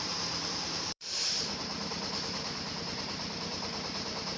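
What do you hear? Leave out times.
Stainless steel sugar grinding machine running at full speed while milling sugar into fine powder: a loud, steady whir with a fast rattle and a high hiss.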